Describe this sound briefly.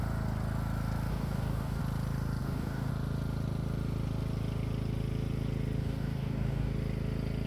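Craftsman LT3000 lawn tractor's OHV engine running steadily during a test drive.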